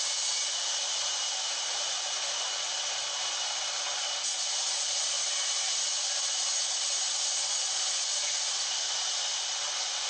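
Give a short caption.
Large sawmill band saw running and ripping a wooden plank lengthwise: a steady, loud, unbroken hiss of the blade through the wood.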